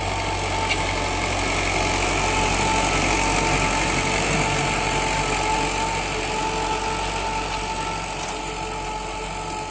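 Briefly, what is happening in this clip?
A 1967 Belarus tractor's diesel engine running steadily under load as it pulls an 18-disc harrow through tilled soil.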